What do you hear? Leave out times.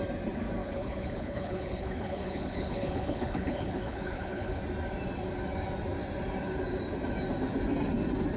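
Empty coal train rolling past at close range: a steady rumble of steel wheels on rail with a thin, continuous wheel squeal.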